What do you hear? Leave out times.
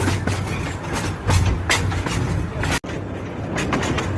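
Steam train running along the line: a steady rumble and rattle of the moving train with frequent clicks and knocks from the wheels on the rails.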